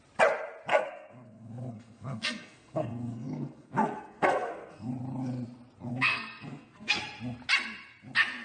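Corgi puppy yapping repeatedly in high, sharp barks, one or two a second, with a lower growl-like sound between the yaps.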